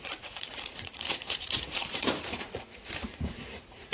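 Small packaging being handled and unwrapped by hand: scattered light plastic crinkles and rustles, then one short, loud noise near the end.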